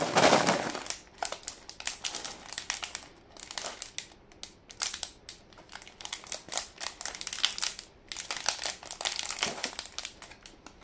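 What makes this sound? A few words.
candy wrapper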